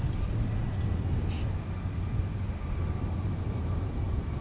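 Twin-engine jet airliner's engines at takeoff power during its takeoff roll: a steady low rumble, with a faint steady whine above it in the second half.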